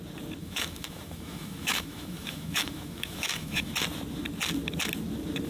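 Victorinox FireAnt ferrocerium rod struck again and again with the saw blade of a Victorinox pocket knife, throwing sparks onto tinder. About nine short, sharp rasps, irregularly spaced, roughly one every half second to a second.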